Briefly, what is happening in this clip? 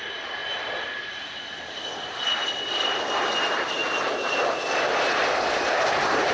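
Jet noise from an F-4EJ Kai Phantom II's twin J79 turbojets on landing approach.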